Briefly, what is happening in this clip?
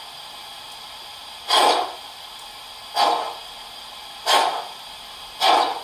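Steam-exhaust chuffs from the ESU LokSound 5XL sound decoder of a 1:32 scale class 64 steam tank locomotive model, played through its loudspeaker in time with the turning wheels as it starts off.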